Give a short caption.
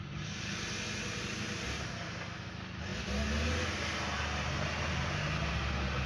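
A 4x4 truck's engine revving under load as it climbs a muddy trail.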